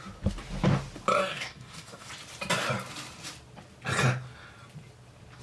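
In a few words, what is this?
retching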